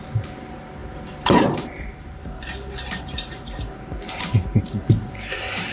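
Small metal objects clinking and knocking on a tabletop as short stainless steel pipe sections and a metal bottle are handled. One sharp clink about one and a half seconds in, with a few lighter knocks later.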